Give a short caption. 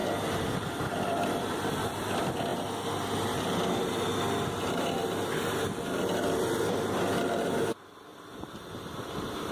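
Electric winch motor of a monkey crane mini material hoist running, winding its wire rope to lift a load; a steady mechanical hum.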